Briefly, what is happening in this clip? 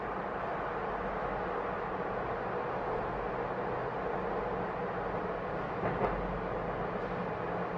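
Steady tyre and road noise of a car driving through a road tunnel.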